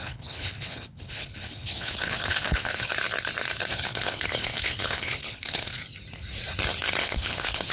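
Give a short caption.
Diton aerosol spray-paint can hissing as clear coat is sprayed, in many short bursts with a few brief pauses; the can is nearly empty.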